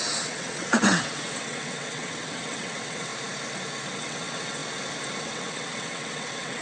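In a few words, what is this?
car engine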